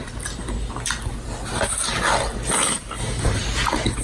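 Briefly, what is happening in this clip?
Chimpanzee biting and chewing the flesh of a mini watermelon.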